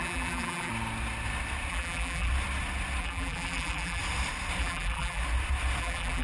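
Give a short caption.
Riding wind rushing over the microphone on a moving Kawasaki KLR 650 dual-sport, with the bike's single-cylinder engine running underneath.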